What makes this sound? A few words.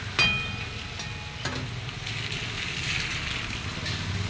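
spatula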